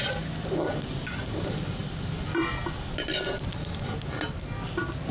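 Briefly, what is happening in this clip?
Oil sizzling in a metal pan as browned garlic cloves are scooped out with a perforated metal skimmer, which scrapes and clinks against the pan several times.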